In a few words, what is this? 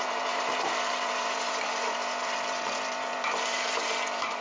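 espresso machine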